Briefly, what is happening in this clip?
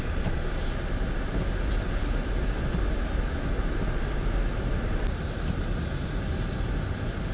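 Steady low rumble of a vehicle heard from inside its cabin as it drives slowly through deep snow, with a few faint ticks.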